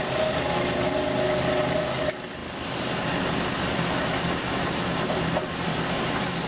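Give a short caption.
Scroll saw running steadily, its blade sawing through a wooden car-body blank.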